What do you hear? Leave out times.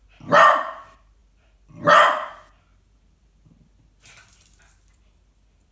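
Small dog barking at another dog in play.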